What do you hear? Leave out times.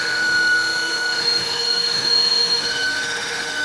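Bissell CleanView Compact Turbo upright vacuum cleaner running with a high whistling whine while its hose-end turbo brush is worked over carpet, the pitch wavering slightly under the changing load.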